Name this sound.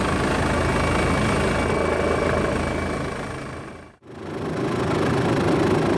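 helicopter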